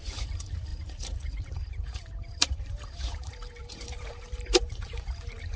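Two sharp knocks about two seconds apart: a knife chopping fish on a wooden block. A low rumble runs underneath.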